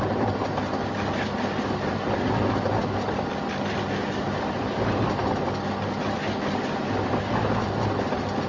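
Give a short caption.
Empty concrete mixer running with its drum turning, heard close to the drum.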